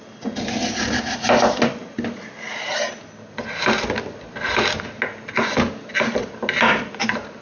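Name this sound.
knife chopping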